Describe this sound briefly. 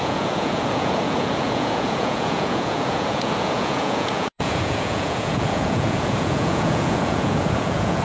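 Steady noise of breaking ocean surf with wind on the microphone.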